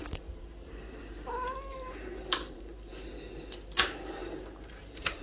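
A cat meows once about one and a half seconds in, a short call that rises and falls. A few sharp clicks follow.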